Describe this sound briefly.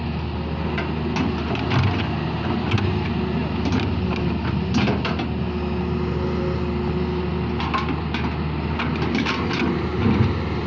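2007 Doosan DX140W wheeled excavator's diesel engine running steadily under working load as the bucket digs soil.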